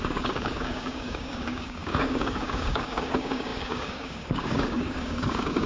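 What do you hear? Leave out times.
Mountain bike ridden down a dirt trail: wind rushing over the camera's microphone, with the tyres rolling and the bike rattling, in continuous surges.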